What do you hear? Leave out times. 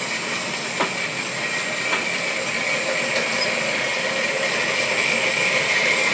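OO-gauge model goods train running past on the layout's track.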